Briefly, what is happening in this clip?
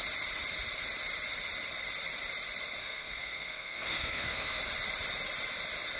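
Air rushing back into an evacuated vacuum chamber through its release valve: a loud, steady hiss that starts abruptly, heard from a recorder sitting inside the chamber.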